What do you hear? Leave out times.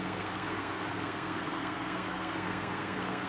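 A steady machine hum, like a running fan.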